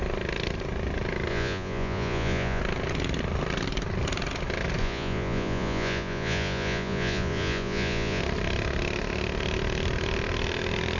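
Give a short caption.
Mini bike engine running steadily under way, with wind rushing over the microphone.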